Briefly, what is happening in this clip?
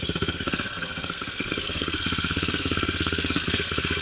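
YCF Bigy pit bike's new Daytona 190 four-valve single-cylinder four-stroke engine, still being run in, idling steadily.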